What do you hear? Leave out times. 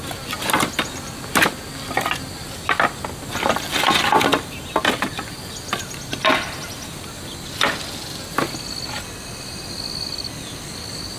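Dry firewood being dropped and broken up by hand.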